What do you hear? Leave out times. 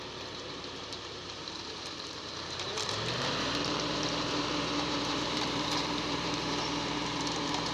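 Concrete mixer truck's diesel engine running, its pitch rising and falling in slow swells.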